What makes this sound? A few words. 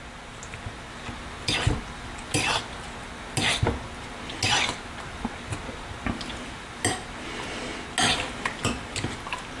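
fork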